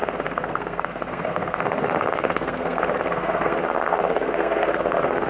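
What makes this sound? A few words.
jet aircraft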